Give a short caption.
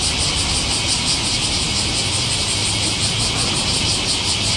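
Summer cicadas calling in chorus: a dense, high, steady buzzing drone with a fast pulsing throb.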